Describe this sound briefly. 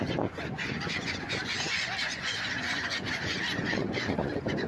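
A large flock of gulls calling over and over, many cries overlapping, over a steady low rumble.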